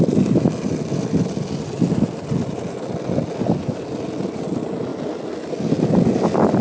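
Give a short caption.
Longboard rolling down smooth asphalt: a steady rumble from the wheels, with a few sharp clicks along the way.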